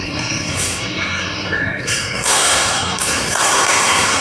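Badminton rally: three sharp racket strikes on the shuttlecock, roughly a second apart, starting about two seconds in, each ringing on in a large echoing hall.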